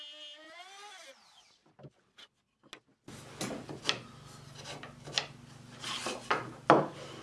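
Cheap no-name trim router running at a steady pitch, then cutting off about a second in. After a short near-silent gap, a wooden dowel knocks and scrapes against a wooden board several times, with the loudest sharp knocks about three and a half and six and a half seconds in.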